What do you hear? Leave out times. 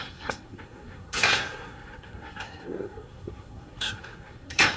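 Steel rebar and wire stirrups clinking and rattling against one another as a reinforcing column cage is assembled: irregular metallic clinks.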